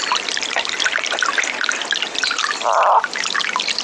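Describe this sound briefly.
Lowland leopard frogs calling at night over a steady rush of flowing river water.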